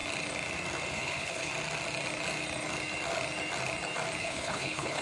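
Electric hand mixer running at a steady speed, its beaters whisking a ghee-and-sugar mixture in a glass bowl. The motor gives a steady hum with a high whine.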